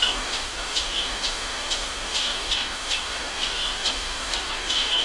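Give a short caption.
Outdoor ambience at a bird feeder.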